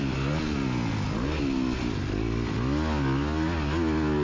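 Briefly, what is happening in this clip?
Single-cylinder four-stroke motocross bike, a Honda CRF250R, being ridden hard on a track.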